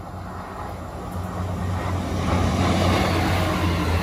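Two coupled Class 158 diesel multiple units passing through the station: a steady diesel drone with wheel and rail noise, growing louder as the train draws close and goes by.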